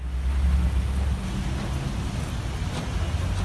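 Road traffic passing on a wet road: a steady low rumble of car and lorry engines with the hiss of tyres on wet asphalt.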